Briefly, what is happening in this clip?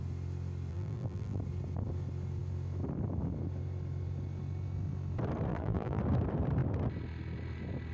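Motorcycle engine running steadily under load on an uphill ride, heard from the bike itself.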